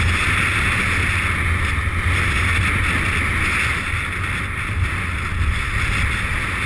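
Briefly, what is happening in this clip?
Steady rush of skis running over packed, groomed snow at speed, with wind buffeting the camera's microphone.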